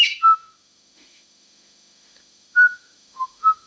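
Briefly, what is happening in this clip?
Cockatiel whistling and chirping in short groups of notes with pauses between, plus a few sharp upward-sweeping calls.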